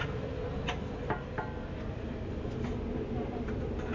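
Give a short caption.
Steady low mechanical drone with a hum, and scattered short light clicks and clinks.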